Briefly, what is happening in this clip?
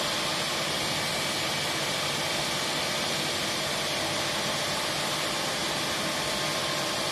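Water-cooled grinding tool on an old milling-machine head working the edge of a rotating granite disc: a steady grinding hiss over the machine's running hum.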